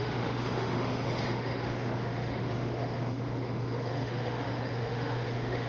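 Handheld gas torch running with a steady flame hiss as it is swept over wet acrylic pour paint to pop air bubbles on the surface, over a steady low hum.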